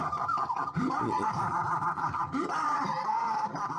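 Prolonged laughter that runs unbroken through the whole stretch.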